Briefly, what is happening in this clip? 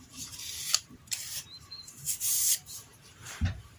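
Hands crumbling and squeezing dry, lumpy sand-and-cement mix in a plastic tub.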